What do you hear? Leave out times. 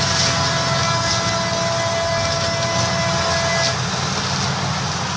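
Several big farm tractors' diesel engines running together under load, pulling a bogged-down Massey Ferguson 8450 out of the mud.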